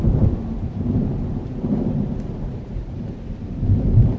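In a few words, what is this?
thunder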